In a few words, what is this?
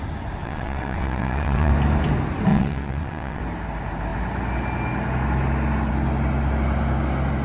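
truck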